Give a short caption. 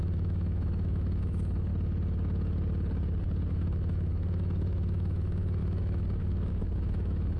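Harley-Davidson Low Rider S's Milwaukee-Eight 117 V-twin running loud and steady through Cobra RPT slip-on mufflers while riding.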